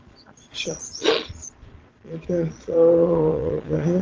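A dog barking and whining in the background of an online call.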